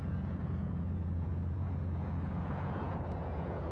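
Aircraft engines droning steadily at a low pitch.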